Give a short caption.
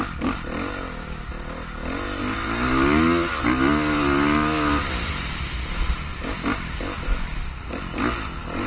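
Dirt bike engine revving up and down repeatedly under the rider's throttle.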